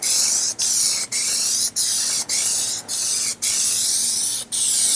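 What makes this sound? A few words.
spray can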